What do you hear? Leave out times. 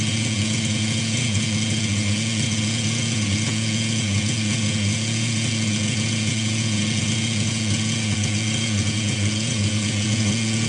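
Hobao Hyper .21 nitro engine, a small two-stroke glow engine on a bench test stand, running on its own at a steady, even speed.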